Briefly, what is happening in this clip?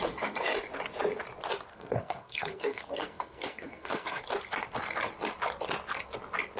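Close-miked chewing of seafood: a dense run of small clicks from the mouth, with a few louder bites scattered through.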